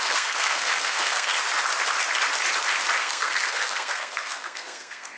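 Congregation applauding, a dense steady clapping that dies away over the last second or two.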